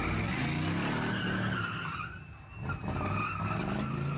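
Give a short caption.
V8 hot rod revving hard while spinning its rear tyres in a smoky drift, the tyres squealing.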